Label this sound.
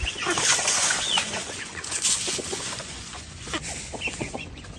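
chickens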